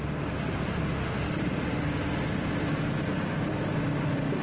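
Diesel engine of a Mitsubishi Fuso Fighter 220PS truck towing a trailer, running steadily as the rig pulls past.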